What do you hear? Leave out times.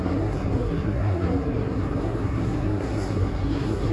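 Inside a passenger car of an MTR M-train running underground: steady rumble of wheels on rail with a steady hum from the train.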